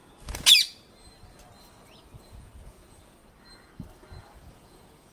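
Rose-ringed parakeet giving one loud, short, high-pitched squawk about half a second in, followed by a few faint chirps.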